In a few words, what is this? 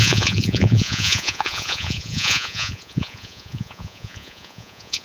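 water splashing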